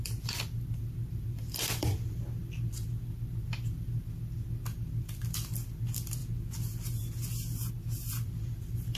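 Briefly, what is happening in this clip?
A clear lace-heart sticker and paper being handled with tweezers: scattered light crackles, taps and rustles.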